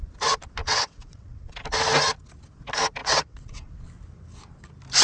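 About five short raspy bursts, each under half a second, with a slightly longer one near the end, as the leveling bolts under an aluminium ladder mill guide are run down to the log with a cordless drill and checked with a level.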